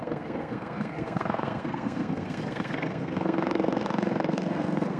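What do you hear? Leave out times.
Mil Mi-24 Hind attack helicopter, with twin turboshaft engines and a five-blade main rotor, flying past in a display.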